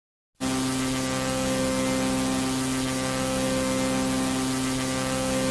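A steady electrical hum with a faint hiss of static, starting abruptly after nearly a second of dead silence.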